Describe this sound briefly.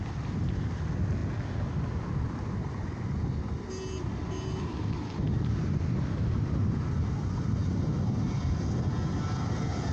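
Jet aircraft engines running at the airport.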